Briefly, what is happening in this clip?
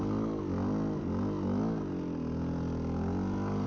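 GasGas 250 enduro motorcycle engine running under way, its pitch rising and falling again and again with the throttle.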